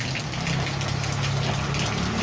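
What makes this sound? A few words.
rain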